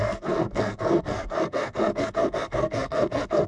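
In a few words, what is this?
hand saw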